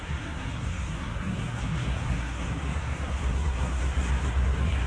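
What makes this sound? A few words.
train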